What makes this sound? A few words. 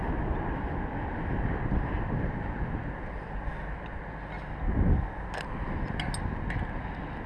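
hammer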